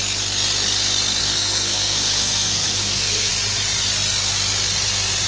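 Steady hiss of air bubbling through the water of a biofloc fish tank's aeration, with a constant low electrical hum from the air pump underneath.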